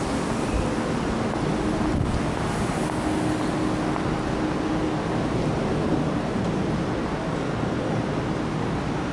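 Steady background noise of a railway station platform, with a faint steady hum from about three to five and a half seconds in.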